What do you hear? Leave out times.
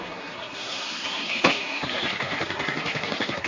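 Bhajiya deep-frying in hot oil in a large kadai, a steady sizzle over a din of traffic and voices.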